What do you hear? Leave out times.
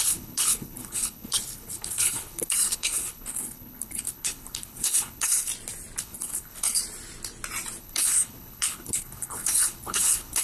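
Small metal spoons clinking and scraping against ceramic plates as two people scoop food, a quick, irregular run of sharp clicks.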